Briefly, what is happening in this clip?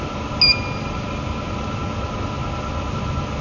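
Steady hum of an indoor sports hall's air handling, with a few sharp racket-on-shuttlecock hits.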